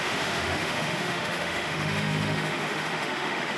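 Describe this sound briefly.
Homemade carpet spin dryer made from a used plastic drum, spinning at speed: a steady whirring rush with a low hum that wavers in strength as it runs.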